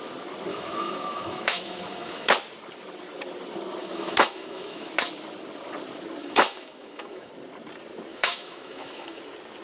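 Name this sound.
rifle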